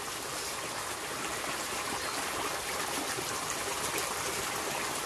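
Steady rushing noise of flowing water.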